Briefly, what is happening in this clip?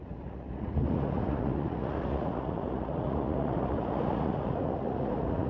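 Rushing airflow buffeting the action camera's microphone in paraglider flight.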